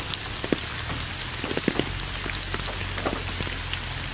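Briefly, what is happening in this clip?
Rain falling.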